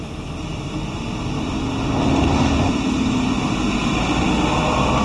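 A motor vehicle's engine running steadily, growing louder about two seconds in and then holding.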